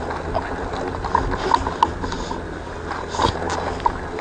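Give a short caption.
Bicycle riding on an asphalt path, heard from a camera on the handlebars.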